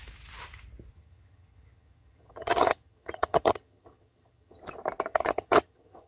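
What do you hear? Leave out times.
Close handling sounds of rubbery puffer ball toys being held and set down on gritty pavement: scratching and scraping with clusters of sharp clicks, in several separate bouts.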